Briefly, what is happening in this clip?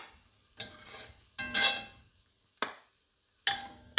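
Metal spoon scraping and knocking against an enamelled casserole and a ceramic bowl while caramelized onions are scooped out: a dozen or so irregular strokes, several ending in a short ringing clink.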